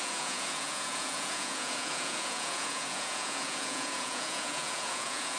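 Narwal S10 Pro cordless wet-dry floor vacuum running steadily in its Smart mode: an even motor and suction noise with a faint high steady tone in it.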